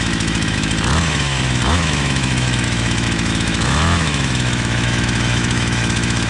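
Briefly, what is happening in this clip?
Riwall RPB 517 brushcutter's small two-stroke petrol engine running steadily.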